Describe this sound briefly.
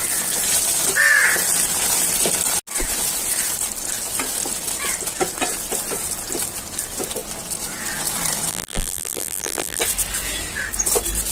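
Wooden spatula stirring thickening broken wheat rava in a stainless steel pan: faint scrapes and light taps, with a few sharp clicks.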